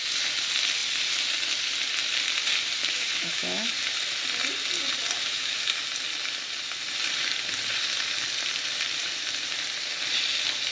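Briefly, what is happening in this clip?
Small dried fish (nsensa) with shredded vegetables and tomato frying in a pan, a steady sizzle as it is stirred with a wooden spoon.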